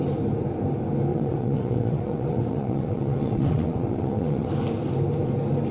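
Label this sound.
onion skin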